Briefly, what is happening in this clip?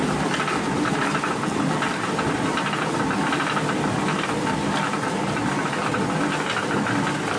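Old water mill running, its millstones turning with a loud, steady, fast rattling clatter.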